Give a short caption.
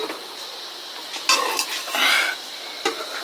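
Dishes and utensils clinking and knocking.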